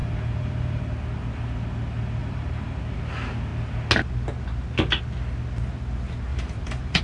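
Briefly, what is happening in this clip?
Steady low hum of room noise.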